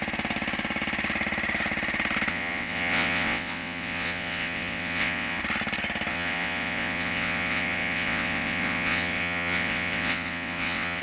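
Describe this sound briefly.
Engine of a small outrigger fishing boat running steadily, an even mechanical hum with no change in speed.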